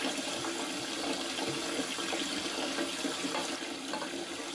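Sake pouring in a steady stream from a glass bottle into a metal pot of live moroko fish, splashing continuously with small spatters throughout.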